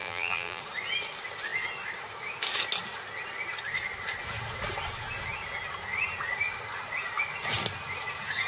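Jungle ambience: birds giving short rising chirps again and again over a steady high insect drone. A few brief crackling rustles stand out, the loudest about seven and a half seconds in.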